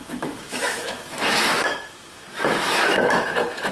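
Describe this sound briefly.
Wooden boards knocking and scraping on a workbench top as Domino tenons are pushed into end-grain mortises and two short boards are pressed together end to end.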